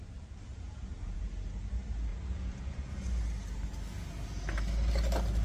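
Low rumble of a passing vehicle, swelling through the middle and falling away near the end. A few light clicks and knocks come as a plastic outboard fuel tank is turned over and set down on concrete.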